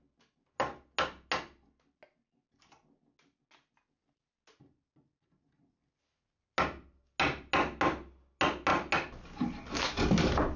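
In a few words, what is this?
chisel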